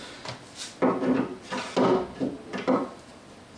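Irregular knocks and clacks, about six of them, with brief rubbing in between, as the plastic frame profiles and rods of a collapsible terrarium base are handled and fitted together.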